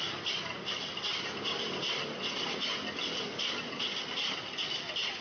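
Glass soda bottles spinning in a slushie machine's ice bath, clinking and rattling against the ice and each other in a steady rhythmic clatter of a few pulses a second.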